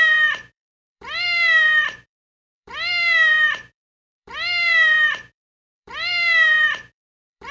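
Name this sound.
cat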